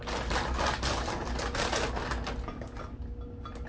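A plastic bag of vanilla wafers crinkling and rustling as it is opened and cookies are pulled out, in a run of quick crackles and clicks that quiets near the end.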